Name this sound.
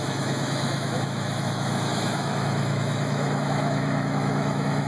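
horn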